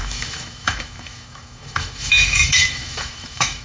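Small glass light bulbs with brass bases clinking against each other and the plastic compartment walls as a hand rummages through a parts organizer. A few separate clicks, then a quick cluster of bright clinks a little past halfway, and one more click near the end.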